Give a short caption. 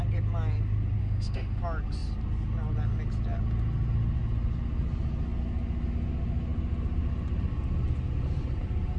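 Steady low rumble of a car's engine and tyres, heard from inside the cabin as it drives slowly along a paved road.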